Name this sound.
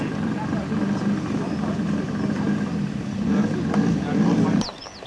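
bird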